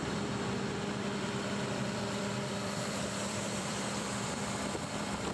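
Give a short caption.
Caterpillar 3306 inline-six diesel engine driving a Sullair air compressor, running loud and steady.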